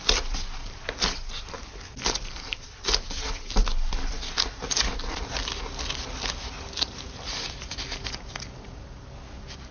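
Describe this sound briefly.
A piece of yeast dough being pressed, folded and rolled into a ball under a gloved hand on a wooden tabletop.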